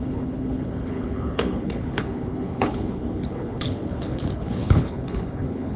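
A toy fishing rod and a plastic toy fish being handled: about five sharp little plastic clicks, spaced irregularly, the loudest about five seconds in, over a faint steady hum.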